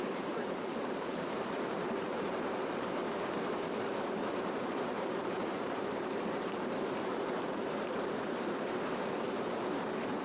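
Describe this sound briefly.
Rain-swollen river water rushing over a low concrete dam, a steady, unbroken rush of falling water.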